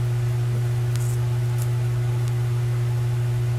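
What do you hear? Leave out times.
Steady low mains electrical hum with a fainter higher overtone, unchanging throughout.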